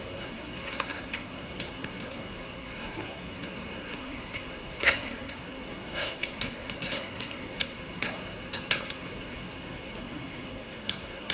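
Metal chopsticks clicking and clinking against a grill grate and small metal sauce dishes, in scattered short taps with one louder clink about four and a half seconds in.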